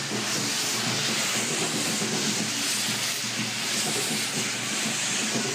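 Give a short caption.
Loud, steady hiss of correfoc fireworks: several hand-held spark fountains (carretilles) burning at once on the devils' poles.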